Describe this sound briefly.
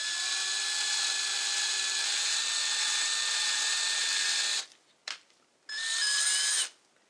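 Cordless drill with a small bit drilling screw holes through a guitar pickguard into the body. There is a short blip of the trigger.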